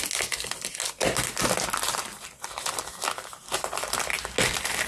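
Clear plastic cellophane sleeve crinkling and crackling in irregular bursts as it is pulled open and a stack of cards is slid out of it, with a couple of sharper crackles about a second in and near the end.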